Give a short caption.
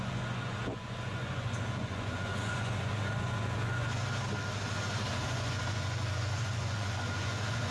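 WDP-4B diesel-electric locomotive's EMD 16-cylinder two-stroke engine running under power as it approaches hauling a passenger train, a deep steady drone.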